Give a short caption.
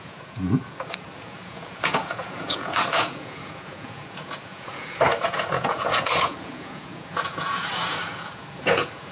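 Hands handling a 1/6 scale RC jeep model: scattered clicks and knocks of its plastic body and chassis parts, a few of them sharp.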